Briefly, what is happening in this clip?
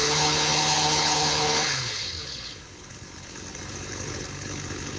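Small petrol engine of a backpack sprayer running its pressure pump through a gearbox freshly fitted with new sealed bearings and grease.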